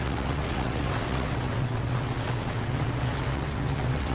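Motorboat engine running at a steady drone, with wind and rushing water over it.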